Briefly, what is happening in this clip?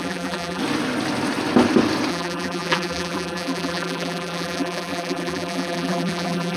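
Pan of chicken curry with potatoes and carrots cooking with a steady sizzle.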